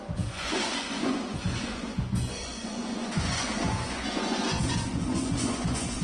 Bumerang band (Zagreb), HR, gig.
You can hear marimbas and various percussion instrument in a medieval solid rock amphitheater with a wooden roof.